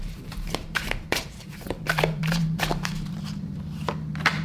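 A deck of tarot cards being shuffled by hand: an irregular run of crisp card snaps and slides.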